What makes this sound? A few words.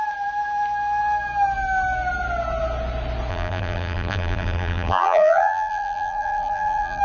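animal call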